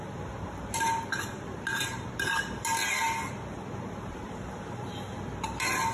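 Steel ladle clinking against a steel cooking pot: a quick run of short ringing clinks in the first half, and two more near the end.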